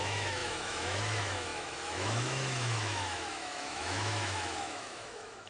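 Renault Mégane 1.6-litre 16-valve four-cylinder petrol engine, heard with the bonnet open, revved in four throttle blips, the third rev the highest and longest. It drops back to idle near the end.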